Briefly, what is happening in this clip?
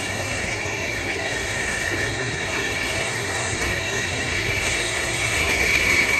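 Narrow-gauge steam locomotive JŽ 73 019 and its coaches running past close by.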